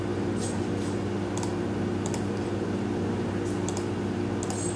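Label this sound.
computer mouse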